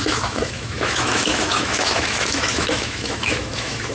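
Close-miked eating sounds: wet chewing, smacking and lip clicks from people eating smoked turkey leg, a string of short, sharp clicks with no speech.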